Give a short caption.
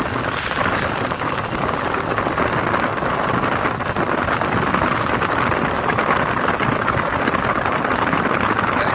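Moving vehicle heard from inside, with its window open.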